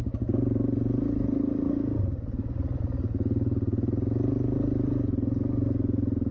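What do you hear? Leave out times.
Suzuki DR-Z400's single-cylinder four-stroke engine running under throttle as the dirt bike is ridden along a trail.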